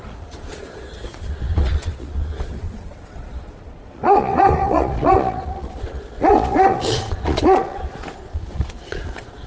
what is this
Sound effects > Animals
Blue black devil dog barking on the street.